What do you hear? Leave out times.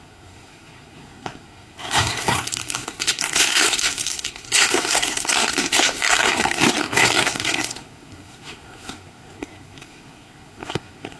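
A Topps Match Attax trading-card packet being torn open.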